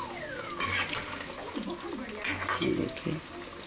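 Cauliflower pakoras sizzling as they deep-fry in hot oil in an iron kadhai, with a slotted metal spoon stirring them and knocking against the pan a few times, around one and two and a half seconds in.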